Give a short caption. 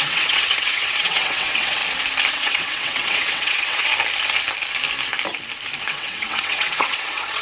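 Butter and chilli flakes frying in a nonstick pan: a steady sizzle full of fine crackles as the butter melts and foams.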